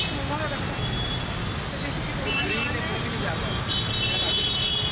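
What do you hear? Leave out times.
Heavy, slow-moving road traffic: a steady rumble of idling and creeping engines, with vehicle horns honking several times over it.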